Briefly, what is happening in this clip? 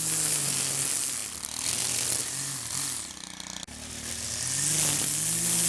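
Stihl KM 130 string trimmer's small 4-MIX engine revving up and down over and over as its spinning line cuts grass around a tree trunk, with a steady high hiss from the line.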